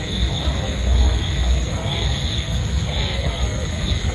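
Evening insect chorus, a high chirring that swells and fades every second or so, over a steady low rumble.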